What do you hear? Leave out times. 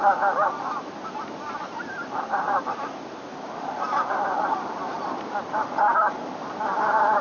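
A group of geese honking.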